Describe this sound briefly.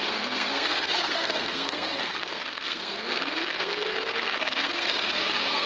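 Several autocross prototype buggies racing together. Their engines rev up and down through gear changes, so many rising and falling engine notes overlap throughout.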